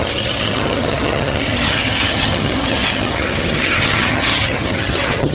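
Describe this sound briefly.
Hoover Breeze Pets bagless cylinder vacuum cleaner running steadily on suction, a dense rushing noise with a faint steady tone in it, as the nozzle works the carpet.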